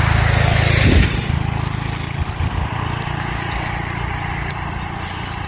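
Truck diesel engine running on a steep climb. It is loudest just after half a second in, with a hiss that cuts off suddenly, then goes on lower and steady.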